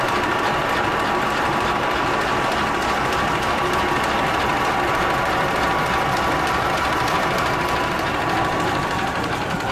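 GM DC330Mini label finishing machine running at full production speed, a steady mechanical whir with a fast, fine clicking from its rollers and label web and a few steady whining tones. Its level begins to drop near the end.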